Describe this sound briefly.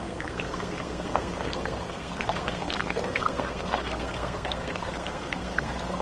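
Mountain stream running steadily, with many small splashes and trickles.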